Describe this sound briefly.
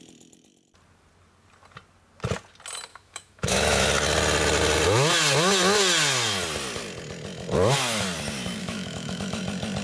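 Birds chirping over quiet outdoor ambience.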